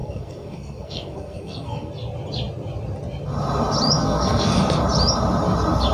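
Small birds chirping in short repeated calls. About three seconds in, a steady rushing noise starts under them and becomes the loudest sound.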